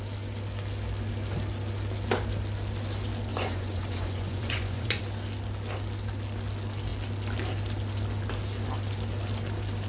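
Thick cream sauce with beef simmering and bubbling in a frying pan while a wooden spatula stirs through it; the sauce has reduced and thickened. A steady low hum runs under it, and a few light clicks come between about 2.5 and 5.5 seconds in.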